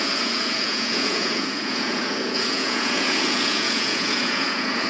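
Steady whirring and hissing of Clone Robotics' humanoid robot torso's hydraulic drive, its pump and valves running as the artificial muscles move the arms and hands.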